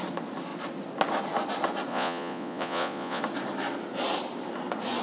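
Chalk drawing on a blackboard: faint, irregular short strokes as resistor zigzags and connecting lines are sketched.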